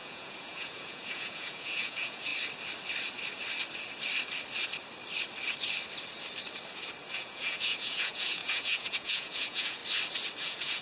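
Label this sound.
paintbrush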